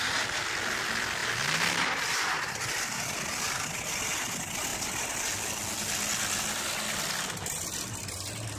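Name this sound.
monster truck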